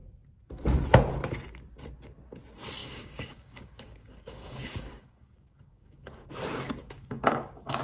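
Cardboard shipping box handled on a wooden table and slit open with a knife: a couple of knocks about half a second in, then several short scraping runs as the blade is drawn along the top of the box.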